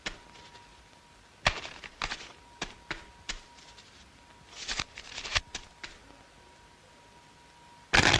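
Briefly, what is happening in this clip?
A deck of playing cards being shuffled by hand: scattered snaps and clicks of cards.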